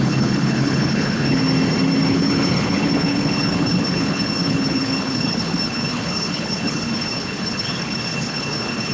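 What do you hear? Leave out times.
Steady high-pitched insect drone holding a few fixed pitches over a background hiss.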